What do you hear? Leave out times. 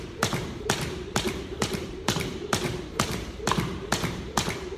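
Crossrope 1/2 lb weighted jump rope turning at a steady pace.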